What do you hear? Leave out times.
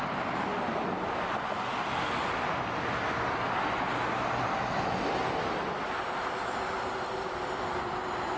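Dual-carriageway motorway traffic, heavy lorries and cars, passing in a steady rush of tyre and engine noise.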